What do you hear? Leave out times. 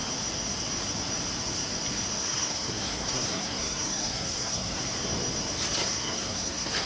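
Steady rushing room noise in a large sports hall.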